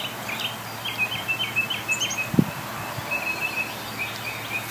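Small songbirds chirping faintly and repeatedly in short high notes, with one brief low thump about halfway through.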